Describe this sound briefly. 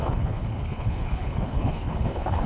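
Airflow buffeting the camera microphone during a tandem paragliding flight.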